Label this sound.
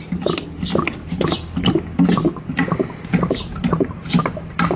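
pouring liquid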